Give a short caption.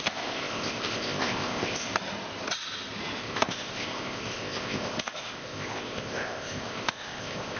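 Vintage stationary engines running: a steady mechanical clatter with irregular sharp knocks and clinks.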